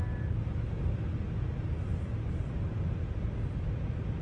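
Steady low rumble of road and engine noise inside a car's cabin while driving on a highway.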